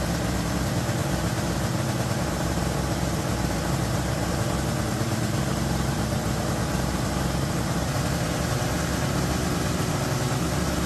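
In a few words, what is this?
snowmobile engine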